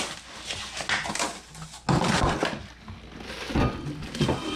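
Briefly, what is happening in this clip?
Plastic packaging bags crinkling and rustling as grill parts are unwrapped, with scattered knocks of parts and cardboard.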